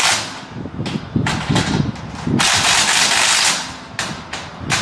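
Power driver running in several short bursts, the longest lasting about a second, as it tightens the two bottom bolts of the ramp bracket.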